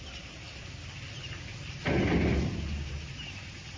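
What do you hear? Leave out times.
A hooked rohu splashing in the shallow water at the bank as it is grabbed by hand.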